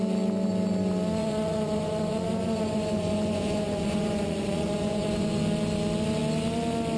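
DJI F450 Flame Wheel quadcopter's brushless motors and propellers buzzing steadily, heard up close from a camera mounted on the airframe. The pitch drifts slightly as it flies, with a small drop in the lowest tone about a second in.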